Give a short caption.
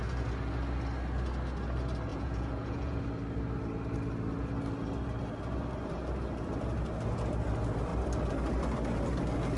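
New Holland TR89 combine harvester running with its threshing drives engaged: a steady drone of engine, belts and spinning shafts, run up for a pre-harvest check.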